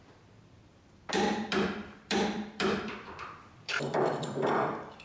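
Ratchet wrench working on an engine-mount bolt: a run of about eight sharp metallic clacks roughly half a second apart, starting about a second in.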